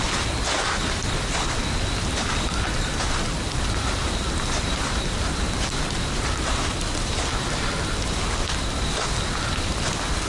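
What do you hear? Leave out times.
Footsteps on a rain-soaked sandy woodland trail, with a few sharper clicks and rustles. A faint steady high tone sits underneath.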